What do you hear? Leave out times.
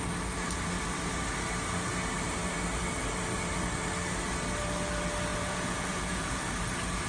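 Steady hum and hiss of running machinery at a Datron milling machine's vacuum table.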